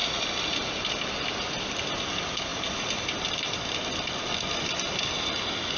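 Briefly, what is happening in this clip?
Underwater ambient noise picked up by a camera in its waterproof housing.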